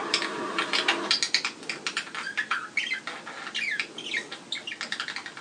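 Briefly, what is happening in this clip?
Two budgerigars chattering softly as they feed each other beak to beak.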